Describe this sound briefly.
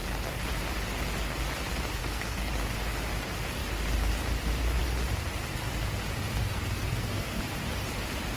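Steady heavy rain falling on a flooded paved driveway and garden plants: a constant hiss of drops and splashes.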